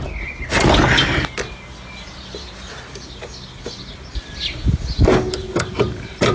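Scattered clicks and sharp knocks of parts and tools being handled while a 196cc four-stroke engine is taken apart; the loudest knocks come a little past halfway. Birds chirp faintly in the background.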